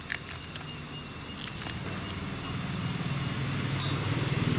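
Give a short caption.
Kitchen knife slicing fresh green chillies held in the hand.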